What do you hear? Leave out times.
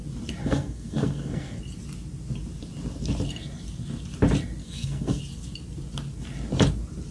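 Slime mixed with crushed eyeshadow powder being kneaded and pressed by hand in a glass bowl: irregular sticky squishes and crackly little clicks.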